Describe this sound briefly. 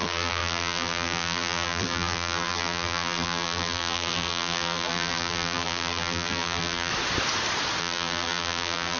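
Steady rush of water flowing in a thin sheet over a black granite memorial fountain table.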